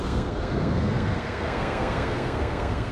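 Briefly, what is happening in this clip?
Surf washing up the beach.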